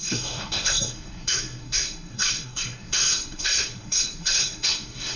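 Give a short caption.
A Bernese Mountain Dog gnawing a prime rib bone.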